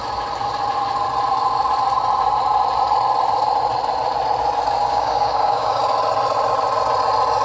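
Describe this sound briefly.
Model train passing: a sound-equipped diesel locomotive's engine sound runs steadily, its pitch wavering slightly, as the passenger cars roll along the track.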